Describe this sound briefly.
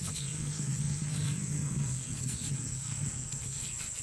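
Outdoor tropical ambience: a steady high insect drone.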